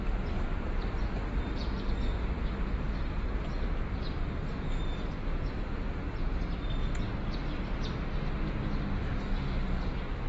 中山區行政里, Taipei City - Morning at the corner
Morning at the corner, Traffic Sound, Birds singing
Binaural recordings